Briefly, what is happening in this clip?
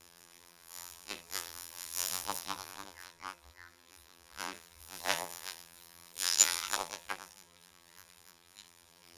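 Footsteps crunching on broken glass and rubble, in scattered bursts of sharp crunches.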